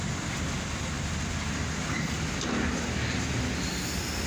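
Mercedes-Benz coach's diesel engine running at low revs as the bus creeps past close by, a steady low rumble.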